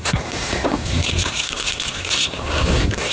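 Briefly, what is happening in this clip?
Cardboard box lid lifted off and a router in a thin plastic film bag taken out, the plastic crinkling and rustling amid light knocks of cardboard.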